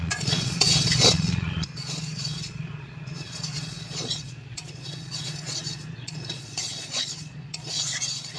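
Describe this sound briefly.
Spatula (khunti) stirring and scraping flattened rice (chira) round a metal kadai as it roasts: repeated uneven sweeps of rustling flakes and metal scraping on the pan.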